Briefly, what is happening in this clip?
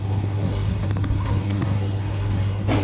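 Live seafood tank's pump and aeration running: a steady low hum over an even water hiss.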